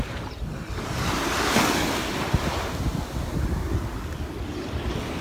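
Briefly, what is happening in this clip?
Small Gulf of Mexico waves washing up on the sand.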